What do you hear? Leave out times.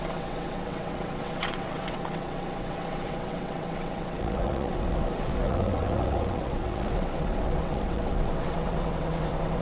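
Steady hum of a stationary car idling, heard from inside the cabin.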